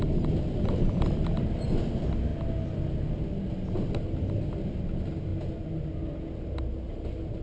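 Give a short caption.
Cabin sound of a Volvo B7RLE single-deck bus on the move: rear diesel engine and road rumble, with frequent clicks and rattles from the interior fittings.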